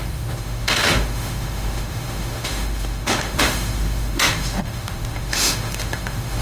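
Light, scattered clicks and taps, about half a dozen at irregular intervals, over a low steady hum.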